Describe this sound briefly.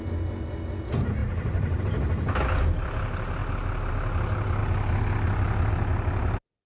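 Diesel engine of an International 4300 truck running, cutting in and out suddenly.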